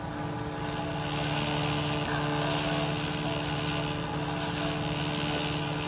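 Handheld 100 W pulsed fiber laser cleaner ablating white paint off a wooden window frame: a steady hiss that comes in about a second in and drops away near the end, over a steady low hum.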